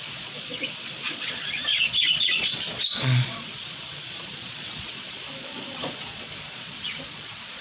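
Small birds chirping: a quick run of short, shrill chirps about two seconds in, lasting around a second and a half.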